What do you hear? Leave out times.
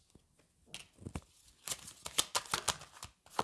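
A deck of tarot cards handled in the hands and dealt onto the table.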